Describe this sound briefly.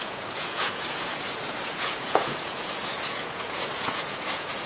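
A plastic-gloved hand squishing and kneading seasoned ground pork in a stainless steel bowl: faint, irregular wet squelching and soft pats.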